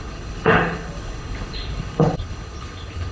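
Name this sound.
handling noise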